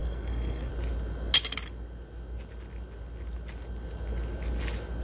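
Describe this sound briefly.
Red-insulated copper wire being pulled through an STP-1000 manual wire stripper, its blades slitting the insulation: scattered light clicks and scrapes over a steady low hum.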